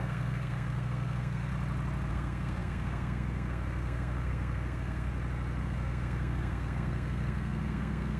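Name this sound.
motorcycle engine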